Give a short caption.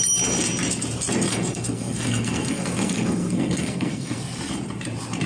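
Hand-cranked metal meat grinder being turned.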